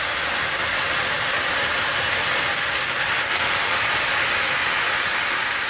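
Red wine poured into a hot steel wok of browned lamb fat and juices, hissing and sizzling steadily as it deglazes the pan and steams off, a little louder in the middle.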